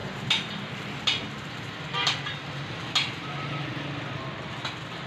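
Steady low engine drone, like a tractor's diesel running, with sharp taps every second or so at irregular spacing.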